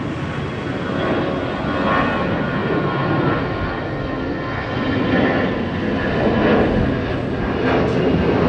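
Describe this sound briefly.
Jet engines of an Airbus A320 airliner climbing out after takeoff: a steady, loud roar with a faint high whine that slowly falls in pitch.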